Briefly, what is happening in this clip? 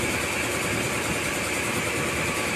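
A boat's engine running steadily on board, a constant drone and hum, with irregular low buffeting thuds now and then.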